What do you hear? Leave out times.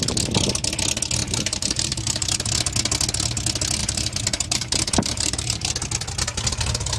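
406 cubic-inch Chevy V8 running while its carburetor is tuned, with rapid, even firing pulses.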